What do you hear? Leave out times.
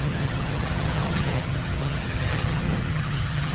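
Wind buffeting the microphone of a riding bicycle, mixed with city traffic noise.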